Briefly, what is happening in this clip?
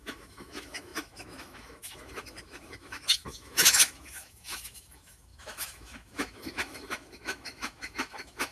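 Close-miked chewing of a soft rolled food, full of wet mouth clicks and smacks.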